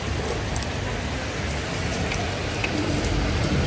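Steady rain during a thunderstorm, with a low rumble of thunder starting to build near the end.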